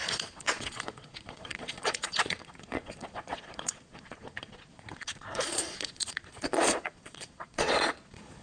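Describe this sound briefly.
Eating whole red prawns by hand: shells cracking and tearing, wet sucking at the prawn heads, and chewing.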